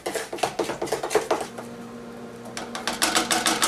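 Cornbread batter being beaten fast in a mixing bowl, the utensil clicking against the bowl about eight times a second. The beating pauses for about a second midway, then starts again.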